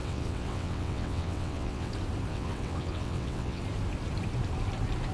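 Steady rain falling during a thunderstorm, a soft even hiss with single drops ticking now and then.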